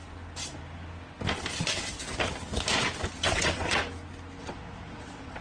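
Folded paper instruction sheet rustling and crackling as it is flipped over and unfolded, a burst of about three seconds starting around a second in.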